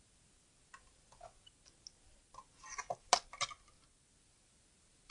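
Light clicks and taps of metal tweezers working at a motherboard's coin-cell BIOS battery, then a cluster of louder knocks about three seconds in as the circuit board is handled and turned over on the bench, and one more knock near the end.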